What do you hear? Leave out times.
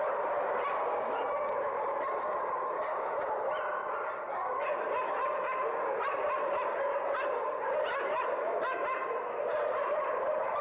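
A continuous din of many kennelled dogs barking and yelping at once, their calls overlapping without a break.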